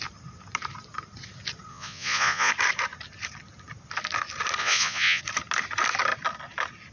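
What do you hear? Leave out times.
A dog biting and chewing a plastic bottle.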